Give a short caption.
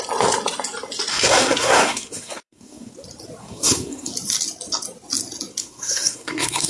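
Plastic tarpaulin and plastic rope crinkling and rustling in short, irregular bursts as they are handled and knotted.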